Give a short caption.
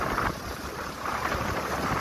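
Wind rushing over the microphone of a moving motorcycle, with a low rumble underneath.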